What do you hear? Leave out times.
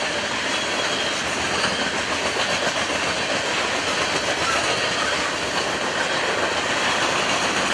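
Freight train of coal hopper cars rolling past, with steel wheels clacking on the rails and a steady rumble that holds at an even level throughout.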